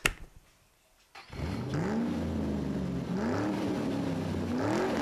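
A sharp knock near the start, then from about a second and a half in an engine revving, its pitch rising and falling in three swells.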